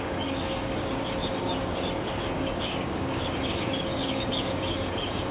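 Small birds chirping in quick, irregular bursts over a steady mechanical hum and rushing noise.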